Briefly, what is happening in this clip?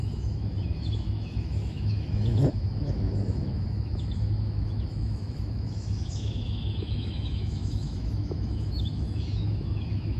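Riverside woodland ambience: a steady low rumble under a faint steady high hum, with scattered short bird chirps.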